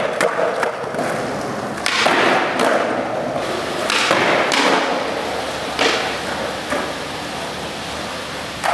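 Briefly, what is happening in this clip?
Skateboard wheels rolling on a smooth concrete floor, broken by the pops, grinds and landing slaps of tricks on a concrete ledge.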